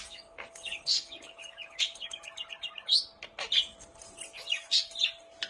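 Budgerigar chattering in quick, bright chirps, mixed with sharp clicks as it pecks and noses the plastic balls of its perch toy.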